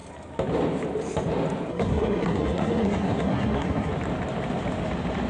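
Football stadium crowd noise that jumps sharply louder about half a second in and stays up, with many quick sharp claps in the mix.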